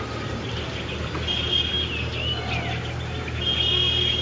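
Birds calling: a few high, held whistled notes and short sliding chirps, over a steady low hum.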